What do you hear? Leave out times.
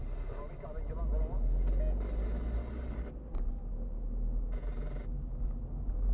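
Car driving in town heard from inside the cabin: a steady low road and engine rumble.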